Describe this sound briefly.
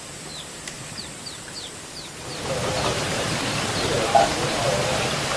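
Small birds chirping in a quiet rural setting, short high descending chirps repeated several times.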